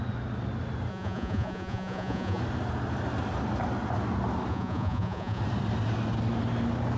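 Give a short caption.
City bus diesel engine with street traffic.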